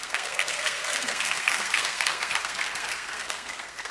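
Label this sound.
applause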